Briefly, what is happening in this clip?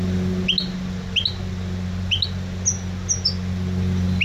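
Caged goldfinch hybrid (mixto) singing: a run of short, sharp chirps.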